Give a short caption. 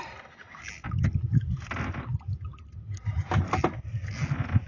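Spinning reel being cranked and rod handled while fighting a hooked fish, with irregular clicks and rattles. Water sloshes against the small boat's hull.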